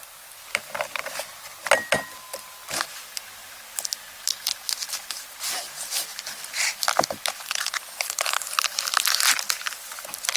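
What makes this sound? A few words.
handled objects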